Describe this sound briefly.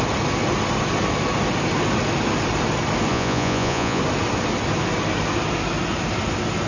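Heavy road-construction machinery running loudly at a cold-milling job.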